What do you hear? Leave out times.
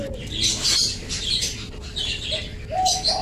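Lovebirds chirping, high quick chirps throughout.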